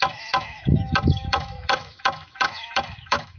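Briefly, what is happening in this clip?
A hammer nailing a wooden crossbeam to a post.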